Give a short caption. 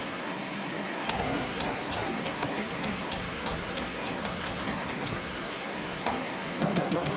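Okuma Howa 2SP-V5 CNC vertical turning center running with a steady hum.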